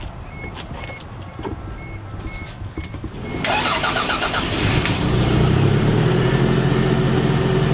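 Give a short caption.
The 1988 Toyota Celica All-Trac beeps rapidly and steadily.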